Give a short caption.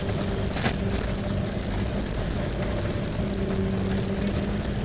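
A truck engine running at low speed on a rough dirt road, heard from inside the cab. Its pitch rises and falls as the throttle changes. Scattered clicks and rattles come from the vehicle jolting over the bumps.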